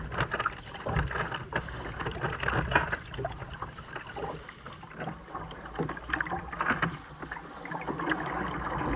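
Kayak paddle strokes dipping and splashing in calm sea water, with water lapping and sloshing against the hull in an uneven run of small splashes.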